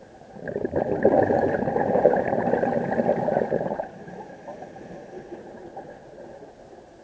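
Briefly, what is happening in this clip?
Scuba regulator exhaust underwater.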